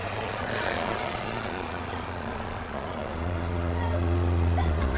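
Supercar engines running at low revs, with a steady low rumble; about three seconds in, a deeper engine note comes in and grows louder.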